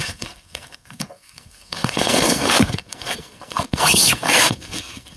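Handling noise: a few sharp clicks, then two rustling scrapes, the second with a sliding pitch.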